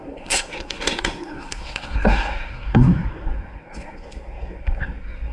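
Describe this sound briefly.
Scattered small clicks and clinks of objects being handled.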